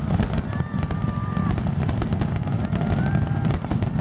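Fireworks finale barrage: many aerial shells bursting at once, a continuous low rumble of booms under dense, rapid crackling.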